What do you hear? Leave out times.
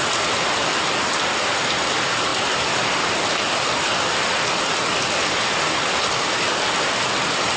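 Steady rain falling on leaves, paving and a flowerpot full of standing water, an even patter throughout.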